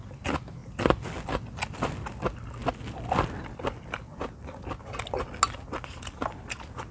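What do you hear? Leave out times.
Close-miked chewing: irregular wet clicks and smacks of a mouth working on food.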